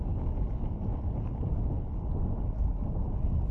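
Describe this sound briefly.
Wind buffeting the microphone of a handlebar-mounted action camera, mixed with the tyres and frame of a mountain bike rolling and rattling over a rough dirt road: a steady, loud, low noise.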